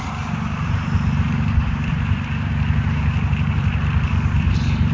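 Radio-controlled Fokker D7 scale model biplane flying past at a distance, its motor a faint steady drone under a steady low rumble of wind on the microphone.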